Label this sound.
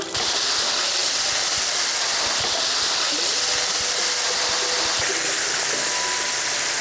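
deep frying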